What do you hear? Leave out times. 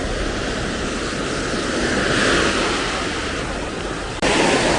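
Baltic Sea surf washing onto the beach, a steady noisy wash with wind rumbling on the microphone.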